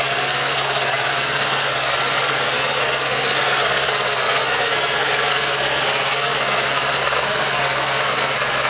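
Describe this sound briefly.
A 1978 Honda GL1000 Goldwing's liquid-cooled flat-four engine idling steadily, with no revving, shortly after being started on choke for its first run after restoration.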